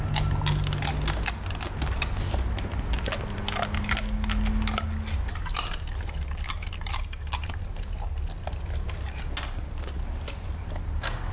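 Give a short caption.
A basset hound crunching and chewing an ice cube: a long run of sharp, irregular cracks and crunches.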